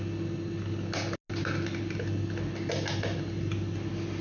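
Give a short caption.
Paper powder sachets handled and tapped over a plastic mixing bowl: scattered light clicks and rustles over a steady low hum.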